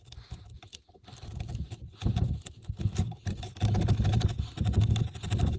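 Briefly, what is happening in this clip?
Hand chisel paring wood across the bottom of a cross halving joint trench: a run of irregular scraping, slicing strokes.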